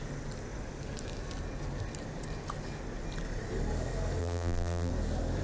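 Street traffic with a car engine running close by, the low rumble growing louder about three and a half seconds in; a single thump just before the end.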